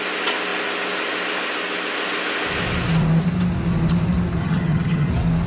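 Fishing tug's engine running steadily with water noise alongside the hull. About two and a half seconds in, the sound switches abruptly to a louder, deeper, steady engine drone.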